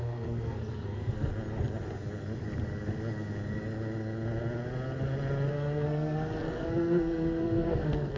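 Racing kart's two-stroke engine heard onboard: its note falls as the kart brakes for a tight corner, then rises steadily as it accelerates out, with a brief dip near the end. Other karts' engines run close by.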